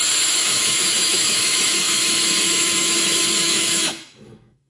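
Cordless drill running at a steady speed with an old chisel bit spinning in its chuck, a steady whine over hiss; it winds down and stops about four seconds in.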